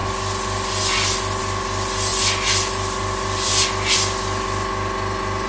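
Airbrush spraying paint with a steady hiss for a few seconds, with several short louder puffs of air as the trigger is worked. Underneath runs a steady hum with a low pulse about four times a second.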